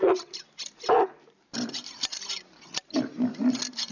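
A camel groaning twice in short bellows while it is being sheared, with the quick snipping of hand shears cutting through its wool.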